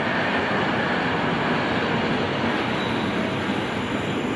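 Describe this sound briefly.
Container freight train approaching and running through the station.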